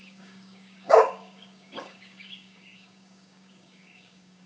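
A dog barks once, loud and sharp, about a second in, then once more, weaker, a second later. Faint bird chirps and a steady low hum run underneath.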